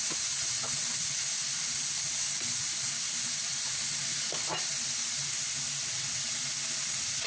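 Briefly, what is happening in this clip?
Lamb pieces sizzling as they sear in a stainless steel frying pan.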